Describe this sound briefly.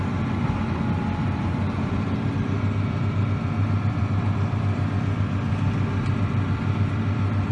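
Tractor engine running steadily, heard from the driver's seat.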